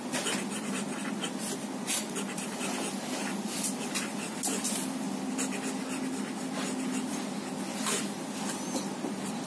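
Staedtler Initium Metallum fountain pen's nib scratching faintly across paper as a line of cursive is written, in short, irregular strokes.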